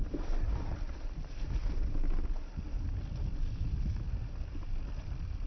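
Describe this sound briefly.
An electric mountain bike riding down a leaf-covered dirt trail, heard from a camera on the bike: a heavy low rumble of wind buffeting the microphone and tyres rolling over dirt and leaves, with frequent knocks and rattles from the bike over bumps and roots.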